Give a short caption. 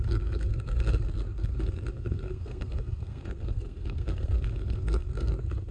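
A bicycle rolling along a dirt path, heard through a loosely mounted GoPro: a steady low rumble with many small rattling clicks from the loose camera mount.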